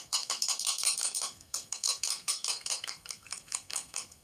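Metal spoon stirring a runny slime mix of clear glue, water and neon pink gouache in a bowl, clicking and scraping against the bowl in quick strokes, several a second.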